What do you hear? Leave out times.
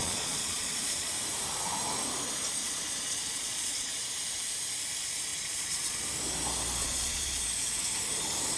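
Small vacuum cleaner running with a steady hiss, sucking old brake fluid, black with sludge, out of a motorcycle's brake master cylinder reservoir.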